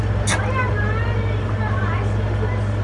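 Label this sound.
hum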